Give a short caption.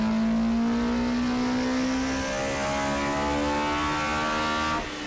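Toyota 4A-GE twin-cam four-cylinder breathing through individual throttle bodies and 3D-printed velocity stacks, pulling at full throttle on a dyno with its pitch rising steadily.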